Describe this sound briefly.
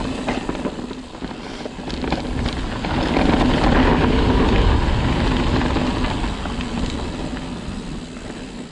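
Mountain bike rolling fast down a dirt trail: steady tyre noise with constant rattling and clattering of the bike over bumps, and a low rumble from wind on the microphone.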